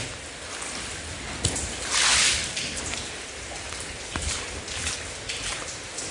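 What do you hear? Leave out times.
Rain falling during a thunderstorm.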